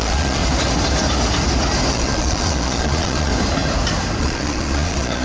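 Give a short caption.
Autorack freight cars rolling past: a steady rumble of steel wheels on rail with the clickety-clack of wheels over rail joints.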